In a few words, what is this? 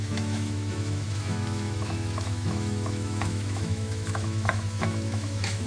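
frying food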